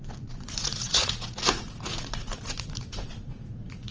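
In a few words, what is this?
card pack wrapper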